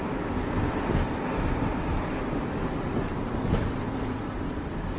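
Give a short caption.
Truck engine running with road and wind noise, heard from aboard the moving truck.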